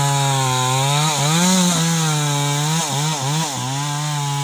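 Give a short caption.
Two-stroke chainsaw cutting into the base of a teak trunk at full throttle. Its engine note drops each time it bogs under load in the cut and rises again as the load eases, over and over.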